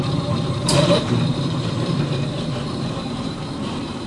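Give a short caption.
Delta food printer running: its stepper motors and peristaltic pump whir steadily as the effector traces a shape.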